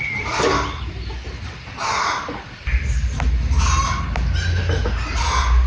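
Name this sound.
chicken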